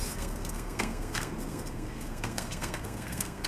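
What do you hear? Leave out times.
Young dogs play-fighting on concrete: scuffling with scattered sharp clicks of paws and claws.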